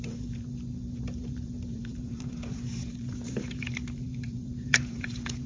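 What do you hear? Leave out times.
Gloved hands handling a dental typodont on its metal articulator and the steel hand instruments beside it: faint scattered taps.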